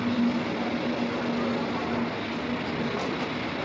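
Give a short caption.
Railway platform ambience under a canopy.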